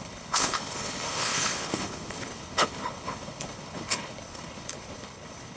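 A few sharp clicks and light knocks of small objects being handled, the loudest just under half a second in, with a brief soft hiss around one and a half seconds in.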